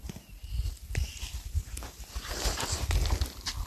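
Scattered small clicks and scrapes of dry soil and pebbles being moved by a small child's hand, over a low rumble.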